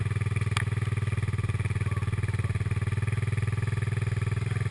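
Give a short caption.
Quad bike engine idling steadily with a fast, even putter and no revving.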